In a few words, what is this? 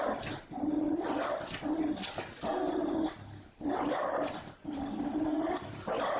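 dog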